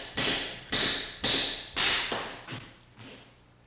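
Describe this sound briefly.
Hand hammer striking a steel chisel into a block of white stone.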